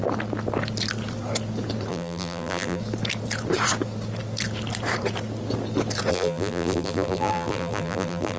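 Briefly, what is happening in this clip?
Close-miked eating of a soft chocolate cream layer cake: irregular wet bites, chewing and mouth clicks. A steady low hum runs underneath.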